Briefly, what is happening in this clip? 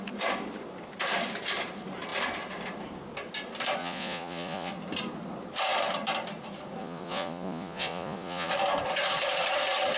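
Aluminium extension ladder being handled and raised, its metal rails and rungs clanking and rattling.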